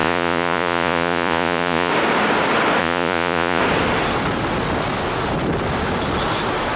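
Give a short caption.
Sea water rushing and churning between the hulls of two ships steaming side by side, with wind buffeting the microphone.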